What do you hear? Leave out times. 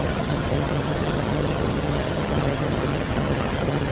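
Athabasca Falls, the glacial Athabasca River plunging over a rock lip, heard as a steady, loud rush of falling water.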